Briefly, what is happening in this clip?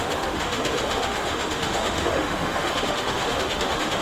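Crested jay (cililin) giving bursts of rapid repeated high notes over a steady rush of flowing water.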